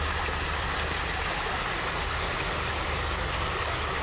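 Steady outdoor background hiss with a low hum underneath and no distinct event.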